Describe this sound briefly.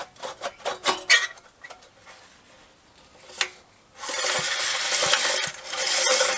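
Metal clinks, rattles and knocks as an old Briggs & Stratton 3 HP engine is handled and worked on at its recoil-starter housing.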